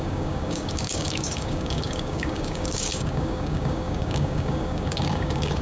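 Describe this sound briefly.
Egg on rice paper sizzling softly in a pan, with short crackly pattering bursts as chili flakes and sesame seeds are sprinkled on.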